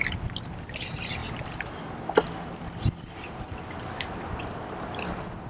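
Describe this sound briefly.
Water splashing and trickling at the side of a kayak as a hooked redfish is fought and brought in, with scattered sharp clicks and knocks.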